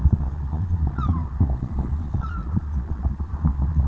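Footsteps along the beach, an irregular run of soft thumps over a low rumble, with two short high calls about one and two and a half seconds in.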